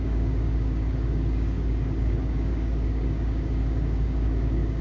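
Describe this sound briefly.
2015 Kenworth T680's Paccar MX-13 inline-six diesel running steadily during a parked forced DPF regeneration: an even, low rumble with a steady hum.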